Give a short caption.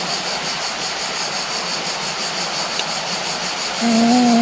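Insects chirring steadily.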